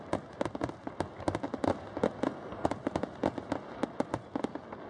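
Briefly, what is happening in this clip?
Fireworks grand finale.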